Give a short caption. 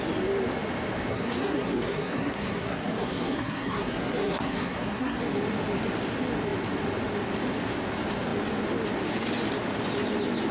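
Many domestic buchón pouter pigeons in a loft cooing continuously, their overlapping low coos running on without a break.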